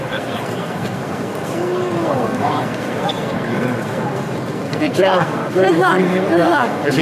Sounds from the Moynihan Train Hall at New York Penn Station.
United States, 26 February 2022